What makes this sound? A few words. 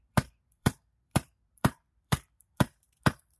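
hatchet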